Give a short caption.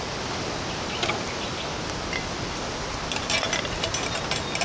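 Light metallic clinks of a stainless steel pot's lid and wire bail being handled.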